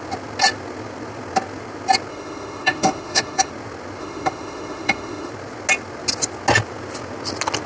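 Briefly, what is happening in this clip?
A series of short, sharp clicks and taps at irregular intervals, a few of them louder, over faint steady hiss.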